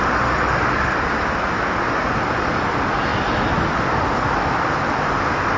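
City street traffic: a steady wash of car engine and tyre noise, with no single vehicle standing out.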